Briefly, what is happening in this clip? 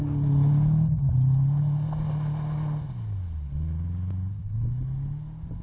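Subaru's flat-four engine revving hard as the car slides along a dirt track.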